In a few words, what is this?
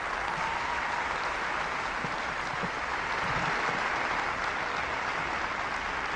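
audience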